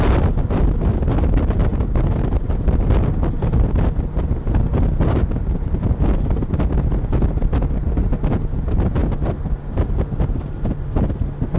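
Strong wind buffeting the microphone, a loud low rumble that rises and falls unevenly in gusts.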